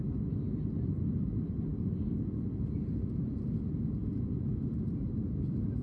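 Boeing 737 MAX cabin noise heard inside the cabin during the climb after takeoff: a steady, deep rumble of the CFM LEAP-1B engines and the airflow, with a faint hiss above it.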